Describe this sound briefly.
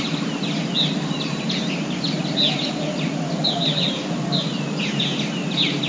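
Birds calling and chirping all through, many short high notes repeated over and over.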